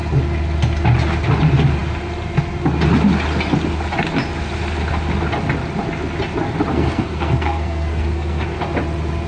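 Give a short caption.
Small tracked excavator's diesel engine running at a steady pitch.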